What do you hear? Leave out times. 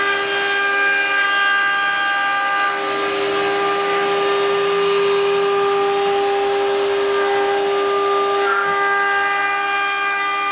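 Multi-spindle 4-axis CNC router with its spindles running at high speed, carving wood: a steady whine made of several held tones, some of which briefly drop out and come back.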